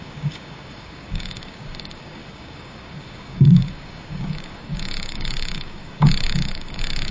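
A person moving about on a fishing boat's deck: one heavy thump a little under three and a half seconds in, then two stretches of rustling and shuffling.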